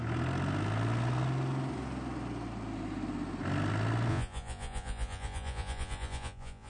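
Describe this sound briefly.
Diesel tractor engine sound chugging at a fast, even beat.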